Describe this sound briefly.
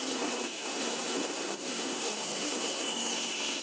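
Woodworking machinery running, including a CNC side-hole drilling machine: a steady mechanical din with a faint high whine that comes and goes, and scattered clicks and knocks.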